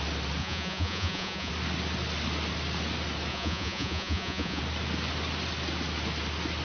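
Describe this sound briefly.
Motor grader's diesel engine running steadily under load while spreading crushed stone, with a constant hiss over the low drone.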